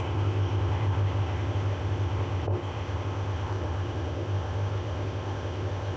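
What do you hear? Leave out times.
Knocking and clattering of wheels and parts being handled as the Tormek T-4 sharpener's stone is swapped for the SJ-200 waterstone.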